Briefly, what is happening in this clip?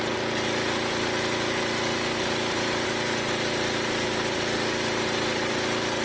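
Old 11 hp Briggs & Stratton gas engine running steadily as it drives an antique log splitter by belt.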